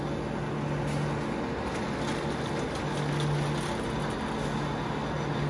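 Cable car running: a steady low mechanical hum over a rushing hiss, swelling and easing a few times.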